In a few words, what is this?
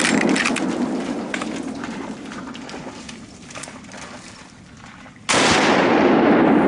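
rifle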